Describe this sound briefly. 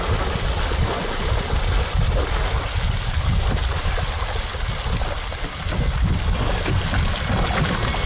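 Water and live carp gushing from a fish-transport tank down a chute into shallow lake water, a steady rushing splash.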